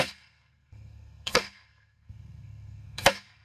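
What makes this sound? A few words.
air rifle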